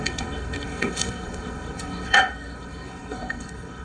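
Sharp knocks of a knife blade cutting a notch into a wooden bow-drill fireboard: a few light taps, then one loud knock a little over two seconds in.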